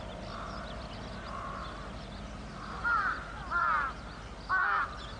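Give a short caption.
Jungle crows calling: many short caws, coming in quick runs separated by brief pauses.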